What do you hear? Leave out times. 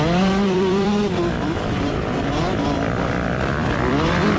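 Motocross bike engine under hard riding, its revs climbing and dropping again and again with throttle and gear changes.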